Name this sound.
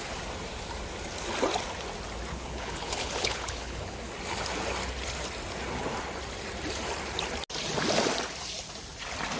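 waves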